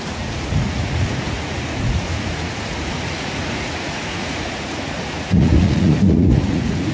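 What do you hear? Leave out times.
Heavy rain pouring steadily onto a paved car park and parked cars.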